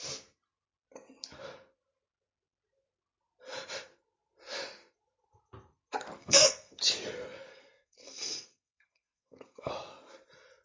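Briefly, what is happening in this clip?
A man sneezing over and over in a fit, about a dozen sneezes and sharp breaths with short silences between.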